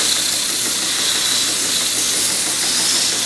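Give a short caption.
A 6-inch edge sander running steadily, its motor hum under the hiss of the abrasive belt. Plywood is pressed against the belt, so the sanding hiss brightens and fades several times.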